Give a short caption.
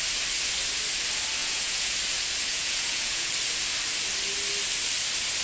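Steady hiss of water from a tall, thin waterfall falling and splashing down a cliff.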